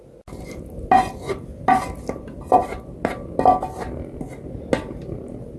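A wooden spatula knocks against a metal cooking pot as chicken and beans are spooned onto rice: about six sharp knocks over four seconds, with softer scraping between them.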